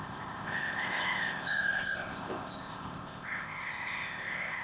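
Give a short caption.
Rooster crowing, fairly faint.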